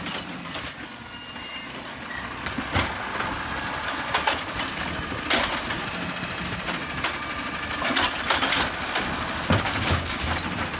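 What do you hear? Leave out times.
Peterbilt 320 automated side-loader garbage truck, its compressed-natural-gas engine running, with repeated sharp clanks and knocks from the lift arm and carts.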